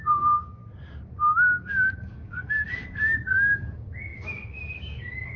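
A man whistling through pursed lips with a hand cupped beside his mouth: a run of short, slightly sliding notes that climbs higher in the second half, ending on a few longer notes.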